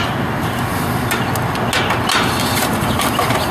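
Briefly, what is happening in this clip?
A nut driver turning out the 5/16 hex-head screw that holds an air-conditioner contactor to its sheet-metal mounting plate: scattered, irregular metal clicks and taps over a steady low hum.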